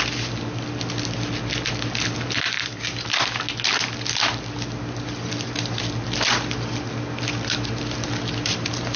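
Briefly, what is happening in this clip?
A large printed sticker sheet being handled and peeled: irregular crinkling and crackling of plastic film and paper backing, over a steady low hum.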